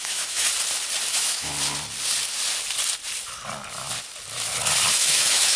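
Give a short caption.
Entlebucher mountain dogs romping and wrestling through deep dry leaves, the leaves rustling loudly throughout.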